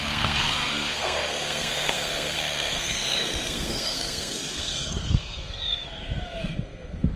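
Fly Wing FW450 V2 RC helicopter's electric motor and main rotor spooling down after landing. The steady run gives way, about two and a half seconds in, to whines that fall in pitch and fade out near the end.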